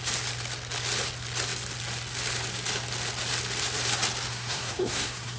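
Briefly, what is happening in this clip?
Tissue paper rustling and crinkling in many short, irregular crackles as it is unfolded from around a small wrapped item.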